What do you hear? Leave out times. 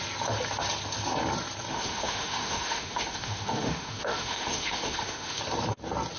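Wooden spoon stirring and mashing thick cod-and-potato brandada in a stainless steel saucepan, with soft scrapes against the pan. A faint crackling sizzle comes from the mixture cooking over the heat.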